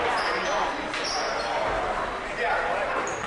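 Voices and laughter echoing around a gym, with short, high sneaker squeaks from players on the hardwood court.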